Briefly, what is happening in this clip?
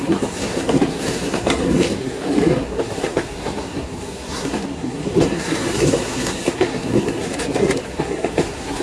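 Coaches of a train rolling past close by: steady rumble and clickety-clack of the wheels over the rail joints.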